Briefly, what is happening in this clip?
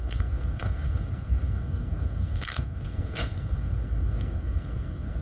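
Gloved hands pulling yam tubers out of loose soil and breaking them off their roots: a few short, sharp snaps.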